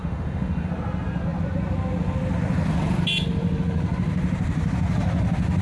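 Motorcycle engines running, growing louder as the bikes come closer, with a brief horn toot about three seconds in.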